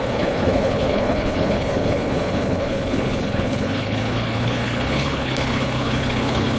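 Motorcycle engine running at low speed as the bike rolls slowly, heard from the rider's seat over steady road and air noise. The engine note rises slightly about halfway through, and there is a single sharp click a little later.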